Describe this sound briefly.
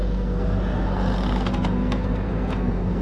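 New Holland backhoe loader's engine running steadily under load while its hydraulics work the boom and bucket to dig out a tree trunk; the pitch shifts up and down as the hydraulics take the load, with a few sharp knocks from the bucket in the dirt.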